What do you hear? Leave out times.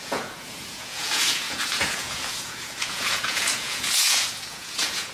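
Rustling of padded winter clothing, a toddler's mittens and snowsuit being handled, in a few short swishes.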